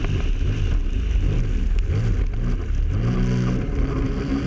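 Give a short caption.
Sea-Doo Spark 3up 90 hp personal watercraft running at speed, its three-cylinder Rotax engine rising and falling in pitch several times as the throttle is opened and eased off. A steady rush of wind and water runs under it.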